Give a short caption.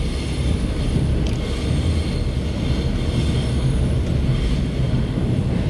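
Seoul Metro Line 3 subway car running through the tunnel, heard from inside the car: a steady low rumble of wheels on track.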